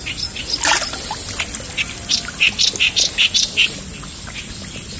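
A bird calling a quick run of about eight short, high notes, some two and a half seconds in, after a brief burst of noise about a second in.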